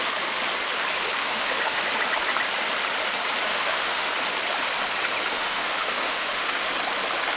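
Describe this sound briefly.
Shallow stream running and babbling over stones, steady.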